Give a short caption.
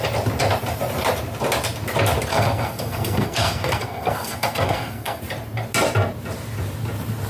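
Clicks, knocks and rustles of cardstock and metal cutting dies being handled and run through a die-cutting machine, over a low steady hum.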